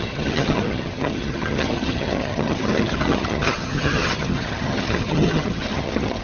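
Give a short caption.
Mountain bike rolling fast down dry, leaf-covered dirt singletrack: tires crunching and rustling through leaves, with the bike knocking and rattling over roots and rocks and wind buffeting the microphone.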